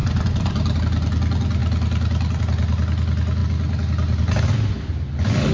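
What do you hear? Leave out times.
Kawasaki VN1500 V-twin with short exhausts idling steadily.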